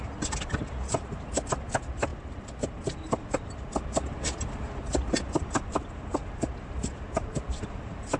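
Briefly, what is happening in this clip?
Chinese cleaver slicing celtuce stems on a wooden chopping board.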